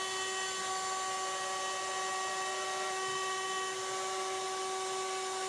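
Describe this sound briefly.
Wood router on a CNC machine switched on.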